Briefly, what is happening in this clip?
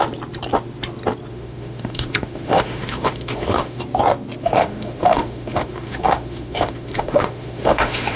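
Close-up chewing of crisp raw candlestick whelk (sashimi).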